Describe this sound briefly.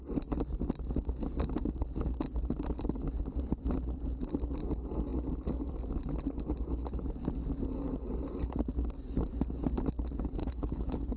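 Mountain bike riding a rough forest dirt trail, heard from a bike-mounted action camera: a deep rumble with a constant stream of rattles and knocks from the bike and tyres over roots and ground, and wind on the microphone.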